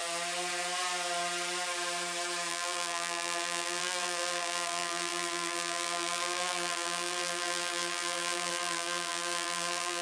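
DJI Phantom 3 Advanced quadcopter hovering close overhead, its propellers giving a steady hum of several even tones that waver slightly in pitch. It is carrying the added weight of a flashlight, which makes it a little louder than usual.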